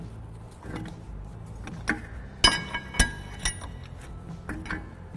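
Steel clinks and taps of a screw-type brake caliper compressor tool being handled and set against the brake caliper, about half a dozen sharp metallic knocks with two loud ringing strikes around the middle.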